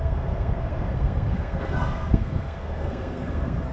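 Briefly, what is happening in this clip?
City street traffic heard from a moving car: a steady low rumble of engines and road noise.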